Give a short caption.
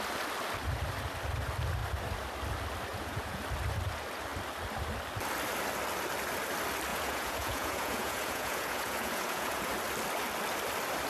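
Shallow, fast stream rushing over rocks: a steady rush of water.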